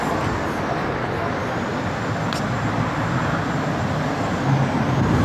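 Steady low background rumble of outdoor ambience, with one sharp click about halfway through.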